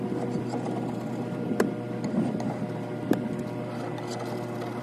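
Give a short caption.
Metal putty knife scraping chemically softened paint off a wooden panel: scattered light clicks and short scrapes as the blade catches and lifts the goo, over a faint steady hum.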